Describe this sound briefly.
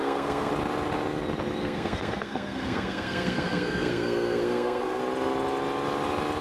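Engine of a 1934 Alfa Romeo Monza 8C replica running hard on the road, heard from the open cockpit over wind rush. Its pitch climbs and drops back several times.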